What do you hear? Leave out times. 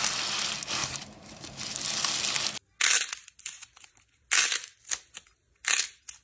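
Slime being handled up close. First, fluffy slime is squished and pressed by fingers.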